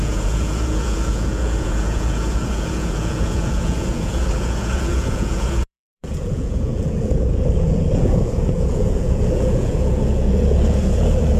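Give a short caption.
Steady low rumble of a moving road vehicle.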